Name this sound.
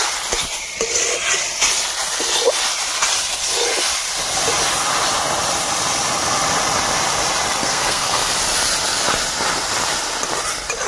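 frying fish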